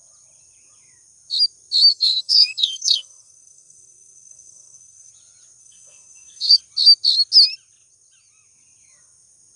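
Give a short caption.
Papa-capim (Sporophila seedeater) singing.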